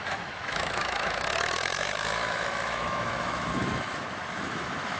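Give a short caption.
Diesel engines of Ford farm tractors running as they push and level soil with front blades.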